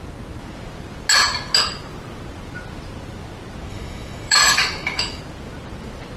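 Metal spoon clinking against crockery as dressing is spooned over a salad: two pairs of short, ringing clinks, about a second in and again about four seconds in.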